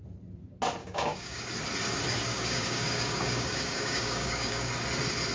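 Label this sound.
kitchen faucet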